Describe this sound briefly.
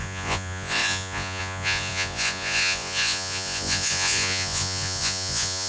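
Irregular clicks, taps and rustling from gear being handled, a few with a brief metallic ring.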